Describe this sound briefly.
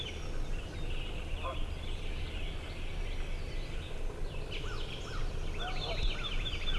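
Birds calling in the woods.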